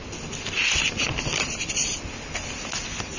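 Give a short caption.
Paper notebook pages being handled and turned: a stretch of paper rustling and scraping, with a few sharp clicks and taps scattered through it.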